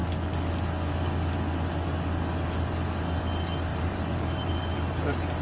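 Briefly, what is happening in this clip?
Steady low hum over a constant rumbling background noise, like road traffic or a motor running.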